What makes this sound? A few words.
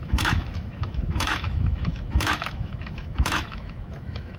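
dirt bike kickstart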